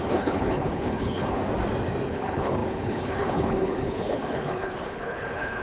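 Double-stack intermodal container train rolling past, its steel wheels running on the rails with a steady rumble and scattered clicks, the last well car going by near the end.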